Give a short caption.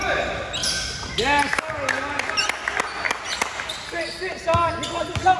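Basketball bouncing on a hardwood gym floor during a game, among scattered knocks and voices calling out, in the echo of a large hall.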